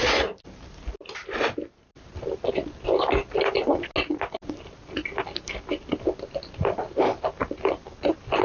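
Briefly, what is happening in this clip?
Close-miked biting and chewing of a whole Korean blood sausage (sundae) in spicy stir-fry sauce: a steady run of mouth clicks and chews.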